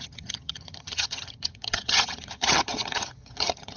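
Foil wrapper of a football trading-card pack being torn open and crinkled by hand: a busy crackle of tearing and rustling foil, loudest a little under three seconds in.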